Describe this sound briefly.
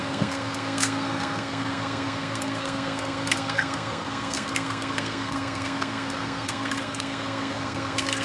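A steady machine hum with a constant low tone, like a running fan or appliance motor, with a few light clicks and cracks as eggs are broken by hand.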